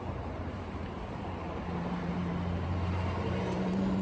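Road traffic: a motor vehicle's engine running with a low steady hum that grows louder toward the end.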